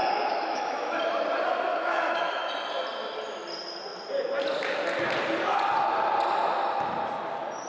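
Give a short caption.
Basketball play in a gymnasium: the ball bouncing on the court among players' calls and short high squeaks of sneakers, echoing in the large hall.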